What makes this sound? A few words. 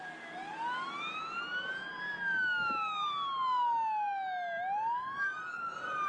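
siren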